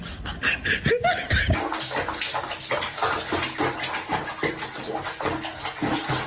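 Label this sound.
water splashing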